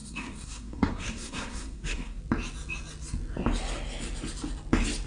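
Chalk on a chalkboard: faint scratching and tapping in short, irregular strokes as lines are drawn, with a couple of sharper taps near the end.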